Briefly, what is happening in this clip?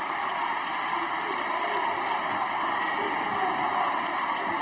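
A large assembly of people clapping: dense, sustained applause that keeps an even level throughout, with voices mixed in under it.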